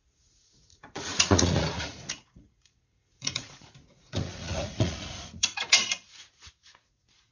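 Wooden drawers of an antique Berkey & Gay furniture piece sliding on their runners, wood scraping on wood, in two runs a second or so apart, the second ending in a few sharp knocks.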